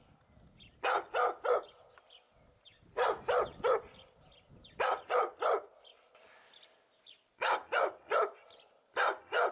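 A dog barking in runs of three quick barks, every two seconds or so.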